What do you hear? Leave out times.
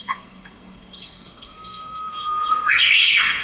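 Forest birds calling: short, high, down-slurred whistles repeated over and over, quiet in the overall mix.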